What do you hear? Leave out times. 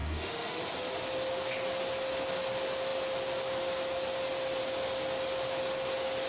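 Canister vacuum cleaner running steadily: a continuous rush of air with a single steady whine from the motor.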